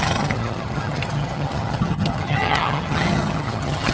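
Hoofbeats of several horses moving together on sand footing, a run of soft, irregular thuds. About two and a half seconds in, a horse gives a short whinny that falls in pitch.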